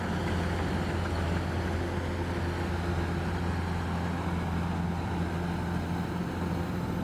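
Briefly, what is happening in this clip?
Kubota DC-105X combine harvester running while cutting rice: a steady low diesel engine drone under dense mechanical noise.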